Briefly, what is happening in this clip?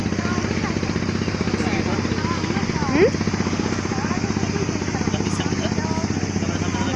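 An engine running steadily at one low, unchanging pitch, with voices faintly in the background.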